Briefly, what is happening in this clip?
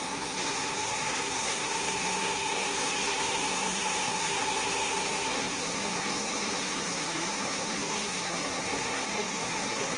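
Wheat thresher running steadily as sheaves are fed into it: a constant mechanical drone with a steady hum that holds unchanged throughout.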